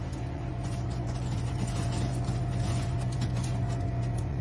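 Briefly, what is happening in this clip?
Optical colour sorter for roasted coffee beans running with a steady machine noise.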